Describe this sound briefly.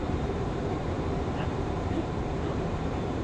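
Steady rumble and rush of airflow and engines on a Boeing 737-800 flight deck in flight.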